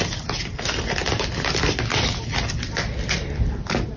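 Tarot cards being handled on a tabletop: soft rustling with a few light clicks and taps as cards are picked up and set down.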